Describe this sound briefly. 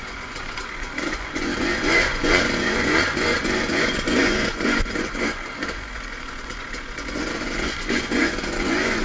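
The 2013 KTM 300 XC-W's two-stroke dirt-bike engine revving up and falling back over and over with the throttle while being ridden.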